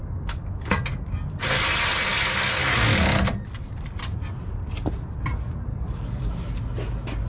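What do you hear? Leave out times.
Hand work on a car's front hub and brake assembly: metal clinks and a quick run of ratchet-like clicks.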